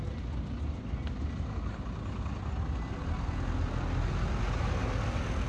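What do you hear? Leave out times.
Steady low engine rumble with street noise.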